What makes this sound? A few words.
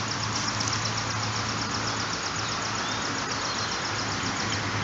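insect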